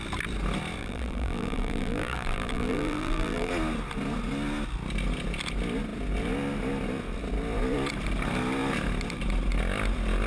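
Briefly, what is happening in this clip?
A KTM dirt bike's engine revving up and down again and again while it is ridden over a rough trail, with scattered knocks from bumps.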